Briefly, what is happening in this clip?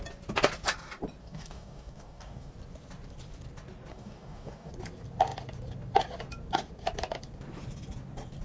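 Kitchen prep sounds.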